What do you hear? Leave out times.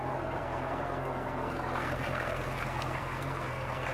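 Boat's sterndrive engine idling steadily on a test run, its cooling water fed by a garden hose and splashing out of the outdrive onto the pavement.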